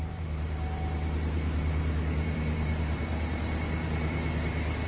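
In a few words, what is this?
truck engine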